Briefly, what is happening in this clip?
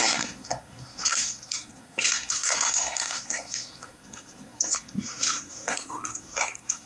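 Close-up eating sounds: biting into and chewing a spicy footlong wrap, a run of short crunches and wet mouth clicks.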